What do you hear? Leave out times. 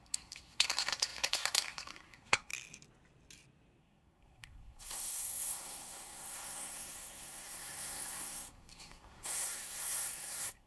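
Aerosol spray can: some rattling clicks early on.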